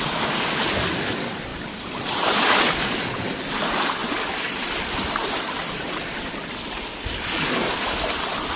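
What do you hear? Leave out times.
Small lake waves lapping and breaking over a rocky shore.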